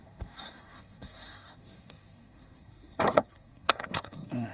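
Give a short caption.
Scattered metallic clinks and scrapes of hand tools and parts being handled during an oil change.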